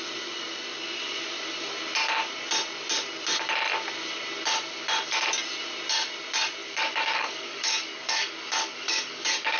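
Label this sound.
hammer on anvil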